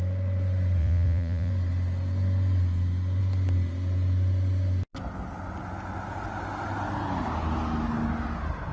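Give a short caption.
A McLaren 720S's twin-turbo V8 idles steadily with a low, even note that wavers slightly.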